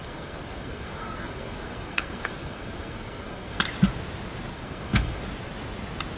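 A few short, faint clicks and two dull thumps close to the microphone, over quiet outdoor background noise.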